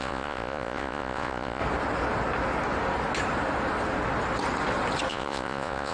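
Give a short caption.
Tennis balls being struck by rackets and bouncing on a hard court: several sharp pops at irregular intervals over the steady murmur of a crowd of spectators.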